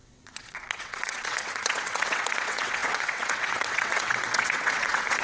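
Audience applauding: the clapping starts about half a second in, quickly builds, then holds steady.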